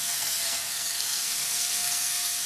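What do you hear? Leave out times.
N-gauge model of the Kyushu Shinkansen new 800 series running on its track: a steady hissing rush with a faint, slightly wavering motor whine.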